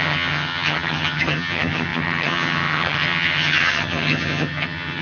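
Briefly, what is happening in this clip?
Water splashing and washing against a boat, with scattered light knocks over a steady low hum.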